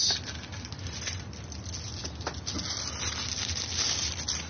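Plastic packaging being handled as a folding knife in a plastic sleeve comes out of its box: a loud, short rustle at the start, then quieter crinkling.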